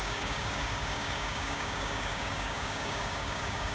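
Heavy-duty wrecker tow truck's diesel engine idling close by, running steadily with a deep low rumble.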